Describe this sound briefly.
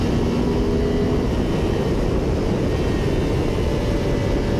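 Heavy wind rush over a nose-mounted camera on a Yamaha R1 sport bike at track speed, with the inline-four engine heard faintly underneath.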